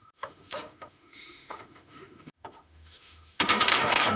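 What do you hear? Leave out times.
Tools and hardware being handled at a metal electrical panel.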